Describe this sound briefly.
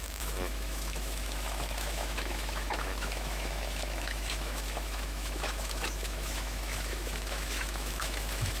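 A herd of dairy cattle crowded at a fence: a faint steady splashing of cows urinating, with scattered small clicks and rustles from the animals.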